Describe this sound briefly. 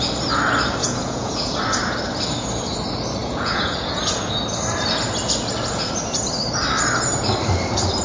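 Several wild songbirds singing over one another in a busy spring chorus.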